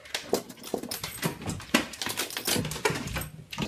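A husky pawing and scrabbling at a metal baby gate: an irregular clatter of knocks, rattles and claw scrapes.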